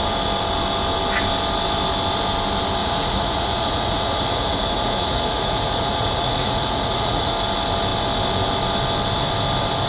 대한민국 서울특별시 서초구 방배4동 87-77 - A/C outdoor unit, Cicada
A/C outdoor unit, Cicada
에어컨 실외기, 매미